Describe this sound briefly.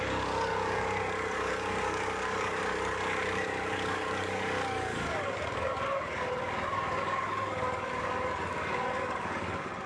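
Small Honda GX four-stroke engine driving a boat's propeller shaft, running steadily under load.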